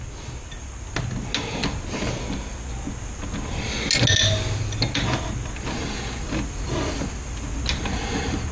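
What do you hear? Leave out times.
A wrench working loose the bolts that hold a Corvair engine's aluminium crankcase halves together: scattered metal clinks and knocks of tool on bolts and case.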